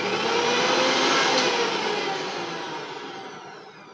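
Usha 750 W mixer grinder motor running with no jar fitted: a whirring whine that climbs in pitch as it spins up, then falls away as the motor coasts down. A single sharp click comes near the end.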